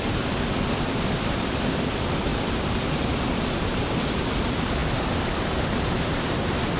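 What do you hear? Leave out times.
Spillway outflow churning into the river: a steady, loud rush of white water.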